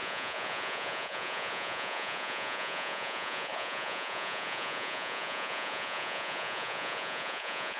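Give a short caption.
Steady rushing of a mountain stream, with a few sharp clicks and knocks on top.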